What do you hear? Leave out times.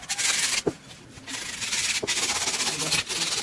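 Sandpaper rubbed by hand along the edge of a wooden slingshot barrel blank.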